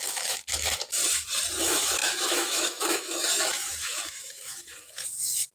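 Wire whisk stirring dry sugar and jelly powder in an aluminium saucepan: a gritty scraping and rasping of granules against the metal, with a sharp click about two seconds in. It stops about five seconds in.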